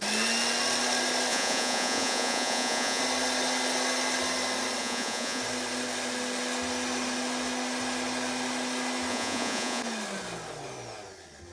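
Electric countertop blender motor switched on, running at a steady speed for about ten seconds, then switched off and spinning down with a falling whine.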